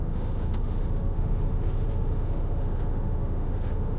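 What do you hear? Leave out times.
Steady low rumble of a car idling, heard from inside the cabin, with a few faint clicks of chewing.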